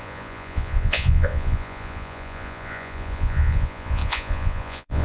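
Irregular low thumps and two sharp clicks, like a phone being handled and moved around a workbench. After an abrupt cut, a loud steady low rumble of unclear source takes over.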